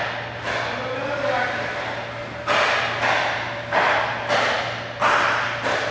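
Ice hockey shooting drill: sticks cracking against pucks and pucks banging into the boards and net, about eight sharp hits that echo in the rink, over a steady low hum.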